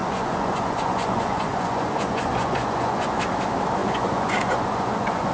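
Paintbrush flicking and scratching across watercolour paper in many quick, short strokes, laying in grass marks. Faint, over a steady low hiss.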